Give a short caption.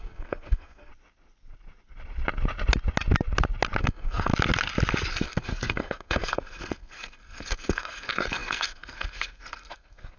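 Irregular clicks, knocks and scraping rustles from a collar-mounted GoPro camera and its case as the dog moves, with fur brushing against the case. The noise comes in spells, with quieter pauses in between.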